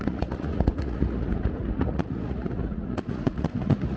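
Fireworks going off: a dense, irregular run of sharp bangs and crackles, several a second, over a continuous low din.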